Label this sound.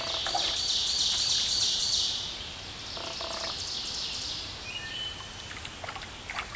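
stream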